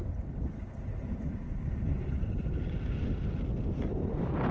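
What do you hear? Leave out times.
Wind rushing over an action camera's microphone on a selfie stick, held in the open air of a paraglider in flight; a loud, steady low rumble that gusts up and down with occasional sharper buffets.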